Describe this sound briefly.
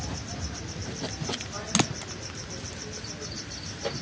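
Pen scratching faintly on paper as it writes a short line.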